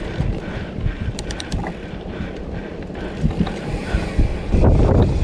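Mountain bike riding over a dirt trail: tyres rolling and rattling on the ground, with wind buffeting the microphone. The rumble gets clearly louder and rougher about three-quarters of the way through.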